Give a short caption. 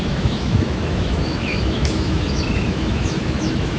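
Scattered small-bird chirps, short and high, over a steady low hum in the background.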